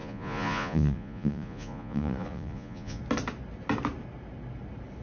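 White cardboard box of a Mac Studio being handled and opened: a brief scrape of cardboard sliding at the start, then light taps and knocks, the two sharpest about three and four seconds in.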